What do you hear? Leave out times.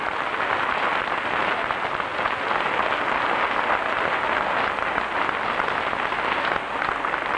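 Audience applauding steadily, a dense crackle of many hands clapping.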